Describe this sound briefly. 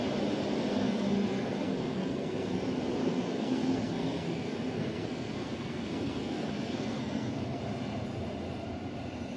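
PKP class EN57 electric multiple unit running into an underground station platform.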